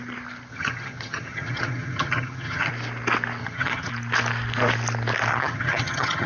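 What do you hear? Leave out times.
Footsteps running and scuffing over dry grass and dirt while chasing grasshoppers. Under them runs a steady low hum that sinks slowly in pitch.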